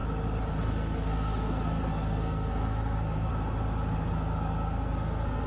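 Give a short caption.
Kubota combine harvester's diesel engine running steadily under way as the machine creeps forward, with a steady high whine over the low engine note.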